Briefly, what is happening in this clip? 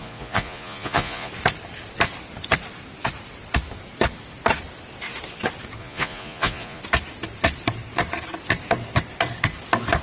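A steady high drone of insects.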